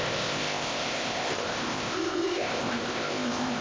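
Steady, even rushing noise of an indoor public space, with faint, indistinct voices in the background.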